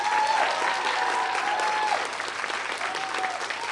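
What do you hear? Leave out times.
An audience of students applauding, dense clapping throughout.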